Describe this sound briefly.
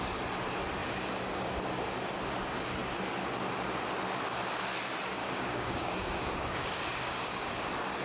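Bombardier DHC8-Q400's two Pratt & Whitney Canada PW150A turboprop engines running on the ground with the propellers turning: a steady drone with a low propeller hum and a faint high whine.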